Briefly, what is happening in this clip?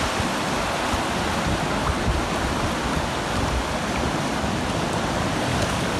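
Small ocean waves washing up over the sand at the water's edge: a steady rush of surf.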